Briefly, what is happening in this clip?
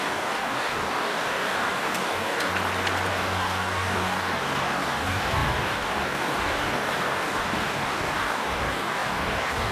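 Shallow river rushing steadily over rocks and stones.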